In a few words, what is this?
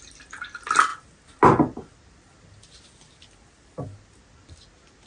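pouring water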